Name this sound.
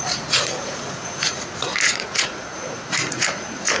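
plastic tape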